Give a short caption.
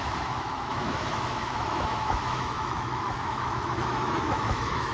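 Two diesel freight locomotives passing as they cross a steel truss bridge, their engines droning steadily under the noise of wheels on rail.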